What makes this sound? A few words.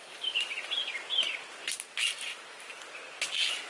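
knife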